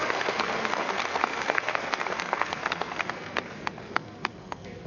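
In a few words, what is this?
crowd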